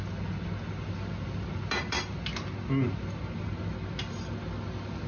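A metal teaspoon clinking against a pan: two sharp clinks about one and a half seconds in and a lighter one just after, then a brief low vocal sound. A steady low hum runs underneath.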